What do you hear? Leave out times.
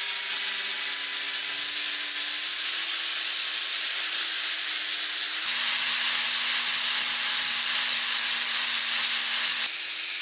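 Angle grinder running with its abrasive disc against the steel pincers: a loud, steady grinding hiss with a high motor whine. It jumps abruptly in pitch a few times.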